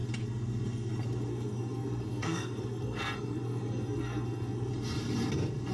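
Steady low hum of room tone, with a few faint rustles and one sharp thump about five and a half seconds in.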